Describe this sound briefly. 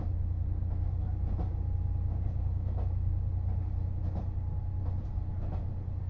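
JR KiHa 48 500-series diesel railcar running, heard from inside the car: a steady diesel engine drone over running noise.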